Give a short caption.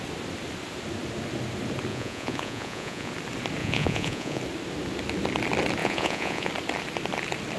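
Heavy rain falling steadily.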